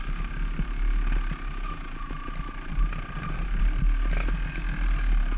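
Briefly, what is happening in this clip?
Off-road bike riding over a rough, leaf-covered trail: a steady low rumble with frequent knocks and rattles over the bumps, and a faint steady whine.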